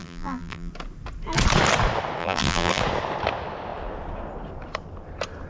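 Shotgun shots at doves: a quick volley, the two loudest reports about a second apart, each trailing off in a long rolling echo.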